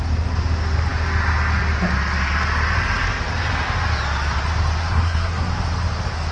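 Ford F-350 pickup engine running at idle while the truck rolls slowly, a steady low hum. It cuts off suddenly just before the end.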